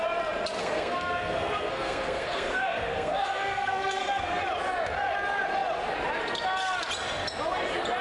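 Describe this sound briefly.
Indoor basketball game in a gym: players' and spectators' voices echoing through the hall, with the ball bouncing on the hardwood floor.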